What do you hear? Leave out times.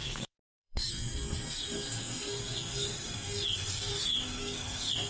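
Kittens meowing.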